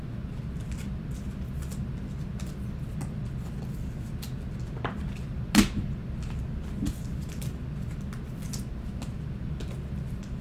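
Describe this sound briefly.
Light scattered clicks and taps of Clearly Donruss basketball cards, clear acetate, and their packs being handled and set down on a table.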